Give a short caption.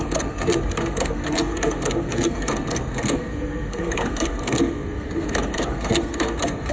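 Industrial shoe-sole stitching machine with a rotary hook sewing through a shoe sole: a rapid, even clatter of needle strokes.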